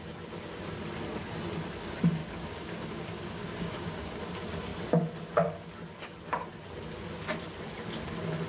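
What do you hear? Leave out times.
Meat and tomato sauce simmering in a nonstick frying pan, a steady bubbling hiss.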